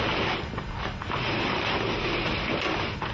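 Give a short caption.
Metal window hardware being handled on a uPVC tilt-turn sash: a few sharp clicks.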